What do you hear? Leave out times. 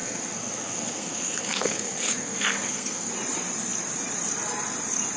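Insects singing in a steady, high-pitched chorus, with a few short clicks.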